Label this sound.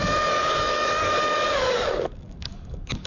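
chainsaw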